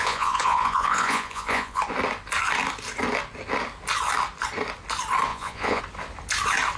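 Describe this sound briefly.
Clear ice being bitten and chewed close to the microphone: fast, crisp crunching and cracking as chunks broken from a block frozen in a plastic water bottle are crushed between the teeth, with brief pauses.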